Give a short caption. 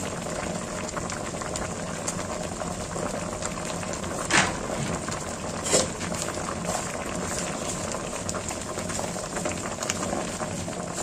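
Pumpkin, tomato and fish simmering in water in an aluminium wok, with a steady bubbling. A few sharp knocks of the spatula against the pan.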